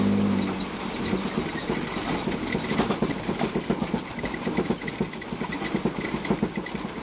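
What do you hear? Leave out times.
Toyota Land Cruiser Prado 150 rally car heard from inside its cabin, driving hard over a rough muddy track.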